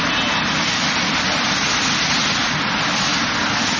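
Steady background noise, a constant low hum with hiss over it. No distinct knocks stand out.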